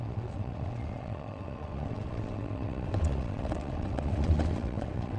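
The Caterpillar C13 diesel engine of a 2007 MCI D4500CL coach, heard from inside the cabin as a steady low rumble while the bus is under way. Scattered clicks and rattles come in over the second half.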